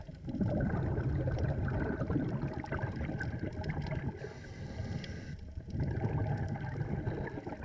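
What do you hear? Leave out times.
A scuba diver breathing through a regulator underwater.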